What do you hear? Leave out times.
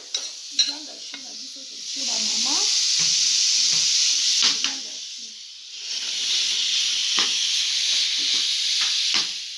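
Grated carrot, onion and ground beef sizzling in oil in a nonstick frying pan while a metal spoon stirs and scrapes against the pan. The sizzle swells and fades in long surges, with scattered scraping clicks.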